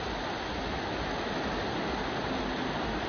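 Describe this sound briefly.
Small surf waves breaking and washing up over the sand at the water's edge: a steady rushing wash that swells a little each time a wave comes in.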